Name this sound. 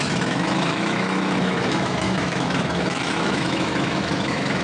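small engine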